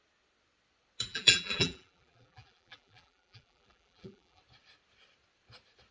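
A metal spoon scraping and clinking for under a second about half a second in, followed by soft, scattered taps and rustles of hands folding and pinching bun dough on a floured wooden board.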